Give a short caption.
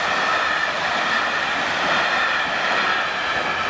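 A passenger train of Czech Railways coaches passing over a level crossing.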